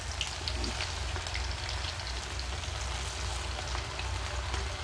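Chicken pieces deep-frying in hot oil on a low-to-medium flame: a steady sizzle with scattered small pops and crackles.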